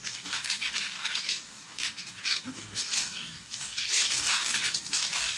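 Paper rustling: pages of a thick steel design manual being leafed through and flattened, a quick irregular run of crackles and swishes, while a beam selection chart is looked up.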